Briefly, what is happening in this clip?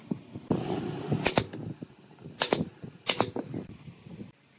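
Brad nailer shooting nails into pine boards.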